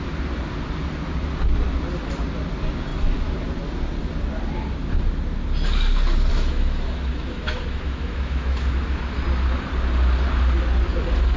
at the terminus of line 1, waiting, browsing around
(Sony PCM D50, OKM2)
Oberösterreich, Österreich, 7 September 2020, ~20:00